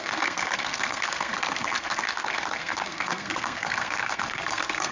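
Spectators applauding: many hands clapping at once, irregular and sustained.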